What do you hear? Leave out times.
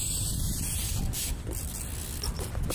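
Irregular hissing and rumbling noise, typical of wind buffeting the microphone outdoors, with indistinct distant voices at times.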